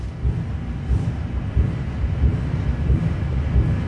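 Steady low rumble with no gunshots.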